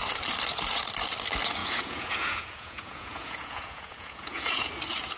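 Short-handled hand hoe chopping into damp soil and weeds, about half a dozen sharp strikes at roughly three a second, followed by quieter scraping and rustling and another short run of strikes about four and a half seconds in.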